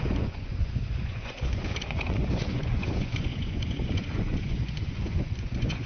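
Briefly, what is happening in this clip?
Mountain bike descending a dirt singletrack, heard through an action camera: wind buffeting the microphone as a steady low rumble, with frequent clicks and rattles from the bike over the rough trail.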